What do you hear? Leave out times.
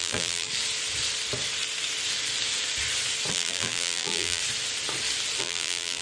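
Sliced button mushrooms sizzling in butter in an enamel-lined skillet, with a steady hiss.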